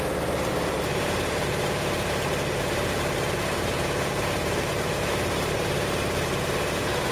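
Excursion boat's engine running steadily with a low, even drone as the boat cruises.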